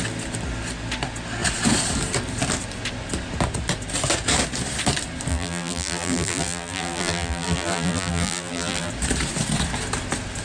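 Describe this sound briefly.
Knife slicing along the packing tape of a cardboard box and the flaps being worked open.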